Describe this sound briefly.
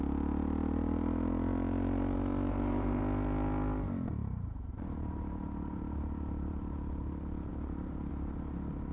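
Suzuki DR-Z400SM's single-cylinder four-stroke engine accelerating hard.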